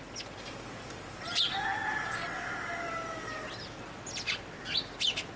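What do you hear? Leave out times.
A flock of house sparrows chirping at a seed feeder: short, sharp chirps scattered irregularly throughout.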